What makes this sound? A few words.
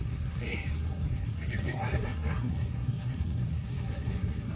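boat engine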